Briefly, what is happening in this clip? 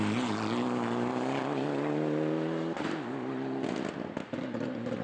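Mitsubishi Lancer Evolution IX R4 rally car's turbocharged four-cylinder engine revving hard at full throttle, rising in pitch under acceleration.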